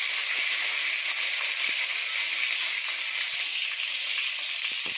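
Curry leaves and bay leaves sizzling in hot oil in a pot on the gas flame: a steady, loud hiss with a few small crackles near the end.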